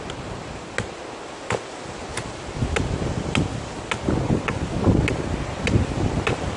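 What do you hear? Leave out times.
A hatchet striking the top of a forked wooden stake to drive it into the ground.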